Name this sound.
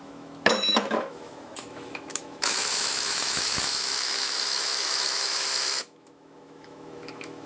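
power ratchet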